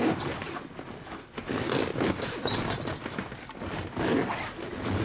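Fabric spray cover being pushed by hand into the gap between a folding kayak's cockpit coaming and its deck: irregular rubbing and scraping of cloth.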